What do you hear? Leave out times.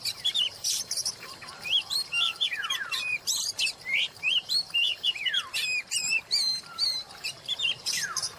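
Forest birdsong: many birds chirping and singing in quick, overlapping rising and falling notes, over a steady high-pitched tone.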